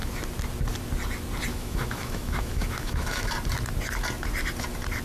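Red Sharpie permanent marker writing on aluminum foil wrapped over cardboard: faint, short scratching strokes as letters are drawn.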